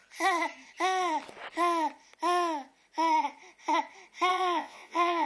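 Baby laughing in a run of about eight loud, open-mouthed 'aah' calls, each rising and then falling in pitch, coming roughly one and a half times a second.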